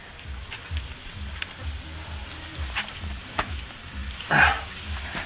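Small wood cooking fire crackling faintly, with a few sharp pops over a low rumble, and one brief louder sound nearly four and a half seconds in.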